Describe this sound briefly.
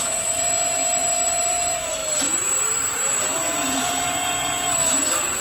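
The boat's two electric propeller motors spinning up and down, their whine rising and falling in pitch and often overlapping, with a steady high-pitched whistle above: a bench test that the new control board still drives them.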